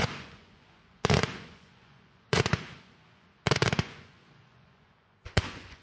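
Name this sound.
fireworks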